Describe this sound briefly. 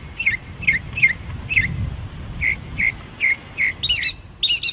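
Computer keyboard typing.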